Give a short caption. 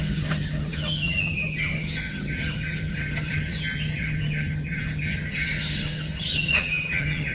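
Forest insect and bird chorus: a steady high-pitched insect whine over a fast pulsing chirr.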